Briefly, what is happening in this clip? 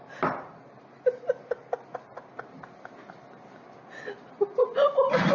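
Someone laughing under their breath in short snickers.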